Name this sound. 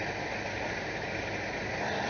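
truck engine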